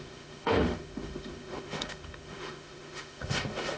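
Metal clutch cover set down on a workbench: one clunk under a second in, then a few lighter knocks and handling noises.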